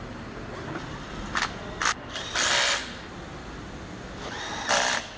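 A power tool runs in short bursts over steady factory noise. There are two quick bursts about one and a half seconds in, a longer one near the three-second mark, and another about five seconds in.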